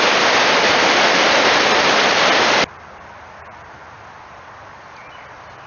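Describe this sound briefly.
Whitewater river rapids rushing.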